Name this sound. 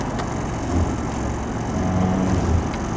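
bus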